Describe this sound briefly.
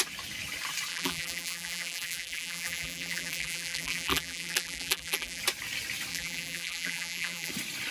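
Chicken skewers deep-frying in hot oil: a steady sizzle with scattered sharp pops and crackles.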